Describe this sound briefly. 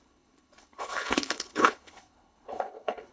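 Old, aerated green slime full of air bubbles being poked, squeezed and kneaded by hand, crackling and popping as the trapped bubbles burst.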